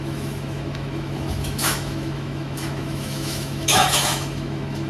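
Steel door of a commercial deck oven swung shut with a short metallic scrape and rush about four seconds in, after a softer scrape of a bread tin sliding onto the oven hearth, over a steady low hum.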